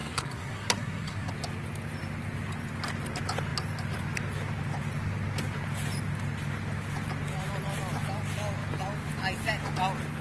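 A golf cart running at a steady speed, heard from on board as a low, even hum with scattered clicks and rattles.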